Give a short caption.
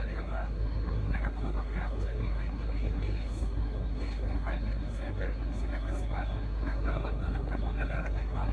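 Helicopter engine and rotor noise heard inside the cabin in flight: a loud, steady low drone with steady whining tones above it.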